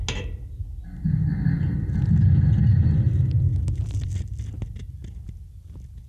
Mill Ln, Kirkby Stephen, UK - Wire Fence and a stick
Barcus Berry contact mic stuck on a wire fence. My daughter walking starting about 30m away trailing a stick along the fence towards the mic, then walking away again.